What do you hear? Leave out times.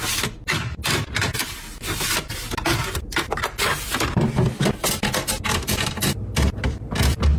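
Glass bottles, cartons and plastic organiser trays being set down on refrigerator shelves.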